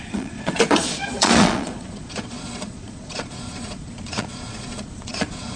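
A loud knock about a second in, then a telephone being dialled: the rotary dial turned and clicking as it whirs back, several times over.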